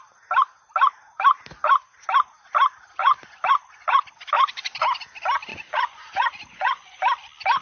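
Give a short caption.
White-breasted waterhen calling its repetitive 'ruak' call.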